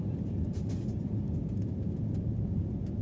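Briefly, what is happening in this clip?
Cabin noise of a jet airliner on its take-off roll: a loud, steady, low rumble of the engines and the aircraft rolling along the runway.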